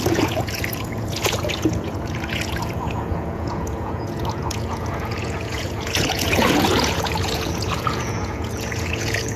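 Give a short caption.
Inflatable kayak moving slowly on calm water: small trickles and drips of water with light knocks and clicks, over a faint steady hum.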